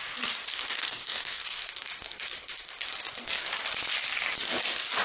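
Foil wrapper of a 1991 Pro Set Platinum football card pack being torn and peeled open by hand: continuous crinkling and crackling with many sharp clicks.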